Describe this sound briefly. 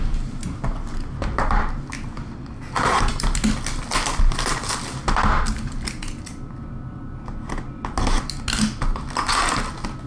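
A trading card box and its wrapped packs being opened by hand: cardboard handled, pack wrappers torn and crinkled in irregular bursts.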